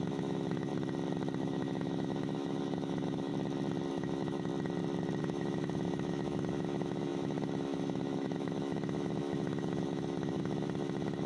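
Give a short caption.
Backpack brushcutter's 33cc two-stroke engine idling steadily, its speed unchanging throughout, as it warms up before cutting.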